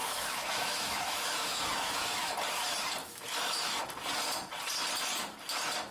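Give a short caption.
Hand drill turning a step drill bit through the steel of a truck frame to enlarge a hole.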